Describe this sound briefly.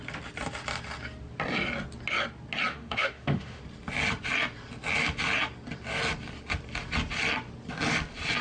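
Kitchen knife dicing an onion on a wooden cutting board: short strokes in quick, irregular runs as the blade slices through the onion and meets the board.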